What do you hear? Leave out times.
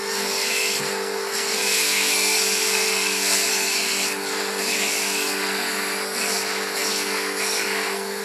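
Panasonic MC-E47 upright vacuum cleaner's 700 W motor running steadily, with loud hissing rushes of air as the hose and its nozzle suck at the carpet.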